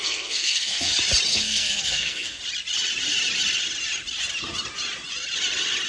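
A flock of birds flying overhead, calling together in a dense, continuous chorus of high squeals.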